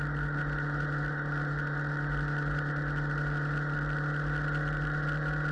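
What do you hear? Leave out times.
Motorcycle engine running steadily at cruising speed, with a rushing noise from the ride underneath.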